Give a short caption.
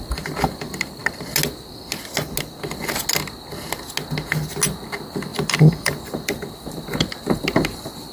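Allen key turning a grip bolt into a micro Draco pistol's steel receiver: irregular small metallic clicks and ticks as the key is worked and repositioned, with handling noise from the gun.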